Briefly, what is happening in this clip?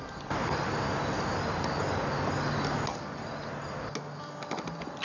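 Old brittle plastic RV plumbing vent cap being snapped off the vent pipe with pliers.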